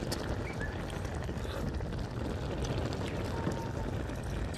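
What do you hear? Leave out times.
People eating frog soup: slurping and chewing.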